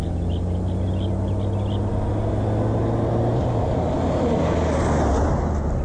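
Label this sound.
motorcycle engine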